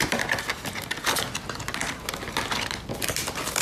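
Clear plastic cash envelope and banknotes crinkling and rustling as they are handled and pulled from a ring binder: an irregular run of small, sharp crackles.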